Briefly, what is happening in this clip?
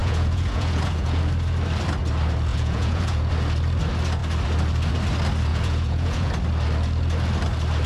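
Farmall M tractor's four-cylinder engine running steadily under load, with the New Holland Hayliner 269 square baler clattering and knocking behind it as it picks up and packs hay.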